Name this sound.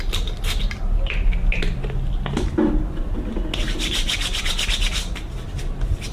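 hands rubbing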